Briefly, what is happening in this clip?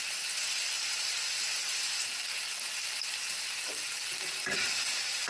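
Jalapeño pork sausage patty sizzling in oil in a wok: a steady high hiss.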